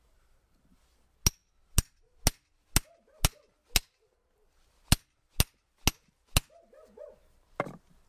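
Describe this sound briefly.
A hatchet hammering on the back of a knife driven into a goat's rib section on a wooden chopping stump.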